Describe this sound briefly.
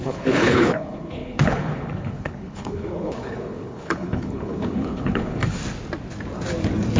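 A voice making sounds with no clear words, over handling noises and soft thuds.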